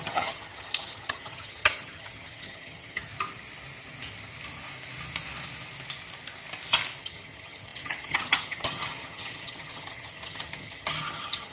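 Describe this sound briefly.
Besan-coated eggs shallow-frying in hot oil in a pan: a steady sizzle full of crackling, with a few louder sharp pops.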